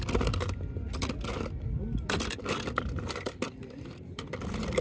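Small die-cast metal toy cars clinking and clattering against each other as they are rummaged through, a rapid series of light metallic clicks.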